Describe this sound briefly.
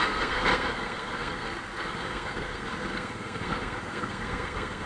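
Bajaj Pulsar 150's single-cylinder engine running while the motorcycle is ridden along an open road, under a steady rush of road and air noise.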